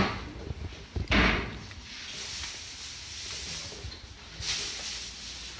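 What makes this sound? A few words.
thump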